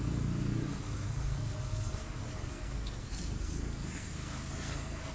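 Water from a garden hose spray nozzle running and splashing onto a wet dog and the concrete floor, over a steady low rumble.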